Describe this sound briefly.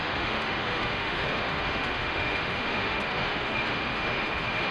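NOAA-19 weather satellite's APT signal on 137.1 MHz, FM-demodulated by an SDR receiver: heavy static hiss with a steady high tone near 2.4 kHz, the APT subcarrier, running through it. A faint regular pulsing in loudness comes in later on.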